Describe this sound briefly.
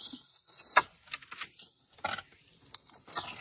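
Irregular clicks, knocks and rustling from hands-on work, over a steady high insect trill.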